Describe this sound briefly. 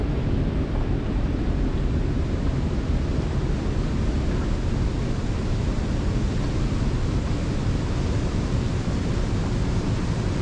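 Steady, deep rush of a waterfall and the churning whitewater in the pool below it.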